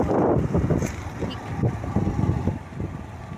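Riding noise from a 100 cc motorcycle: a loud rush of wind on the microphone with low engine and road rumble beneath it. The rush drops away after about a second as the bike slows.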